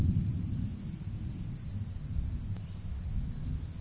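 An insect's steady, high-pitched trill with one brief break a little over halfway through, over a faint low rumble.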